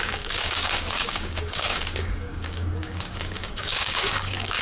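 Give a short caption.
Foil trading-card pack wrappers being torn open and crinkled by hand as the cards are pulled out.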